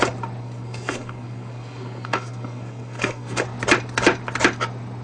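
Kitchen knife slicing a cucumber on a plastic cutting board: separate knife taps, sparse at first, then quickening to about three a second in the second half.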